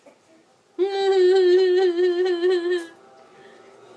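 A voice holding one sung note for about two seconds, starting about a second in and wavering slightly in pitch.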